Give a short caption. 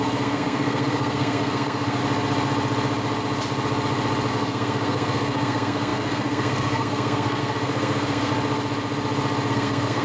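Electric piston air compressor running steadily, its pump filling the tank with air.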